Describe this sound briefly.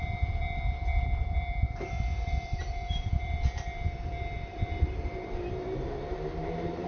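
Chikuho Electric Railway electric train at the station: a heavy low rumble with a few knocks over a steady tone.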